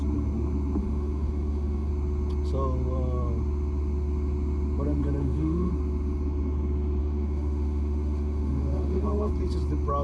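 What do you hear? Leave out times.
Car cabin noise while driving: a steady low rumble of engine and road.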